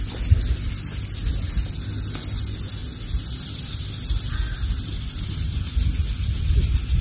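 Insects chirring steadily in a fast, even, high-pitched pulse, over a low rumble of wind on the microphone.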